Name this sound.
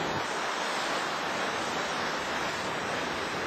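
paddle steamer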